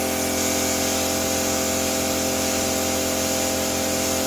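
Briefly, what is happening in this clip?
Workshop machinery running steadily in a paint bay: an even, unchanging hum with a constant high hiss of air.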